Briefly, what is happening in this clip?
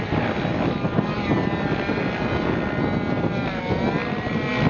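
Petrol-engined Wiplash model helicopter with a rotor of about 1.7 m flying aerobatics: the engine and rotor blades run continuously, their pitch swinging up and down again and again as the helicopter manoeuvres and passes back and forth.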